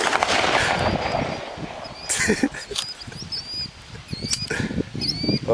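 MPA 30 9mm pistol firing a rapid string of shots that lasts about two seconds, echoing off the riverbank. A few separate sharp cracks follow, with small birds chirping in the background.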